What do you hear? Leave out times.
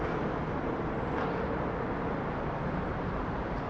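Boeing 787-9 airliner's jet engines, a steady broad roar as the aircraft comes in and passes almost overhead.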